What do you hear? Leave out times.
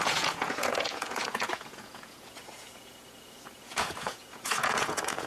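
Cardboard box being handled: irregular rustling and scraping with a few sharp knocks, coming and going in bursts with short quiet gaps.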